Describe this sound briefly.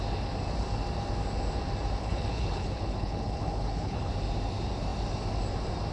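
Jet airliner engines running, a steady low rumble with a thin high whine held over it.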